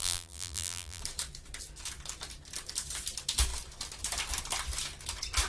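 Foil trading-card pack wrapper being torn open and crinkled by gloved hands: a dense, irregular crackle.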